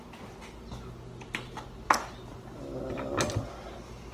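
Drill bits and a plastic drill-bit case being handled: scattered clicks and small knocks, with a short hum about three seconds in and a louder clatter near the end.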